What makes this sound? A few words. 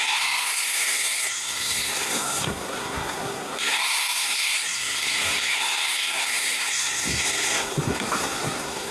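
angle grinder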